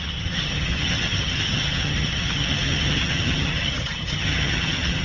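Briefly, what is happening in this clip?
Strong wind buffeting the microphone over the rush and hiss of water and spray as a heeled sailboat pounds to windward through waves in gusty heavy weather.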